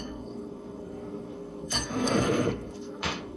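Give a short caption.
Metal spatula scraping and clinking against a glass mixing bowl while stirring thick banana-bread batter. It comes in two spells.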